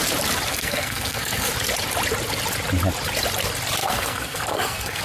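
Water trickling and dripping from a wet mesh net fish trap as it is lifted and handled, with scattered small splashes and rustles of the netting.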